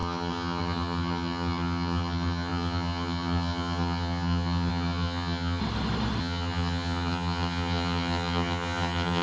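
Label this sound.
vehicle engine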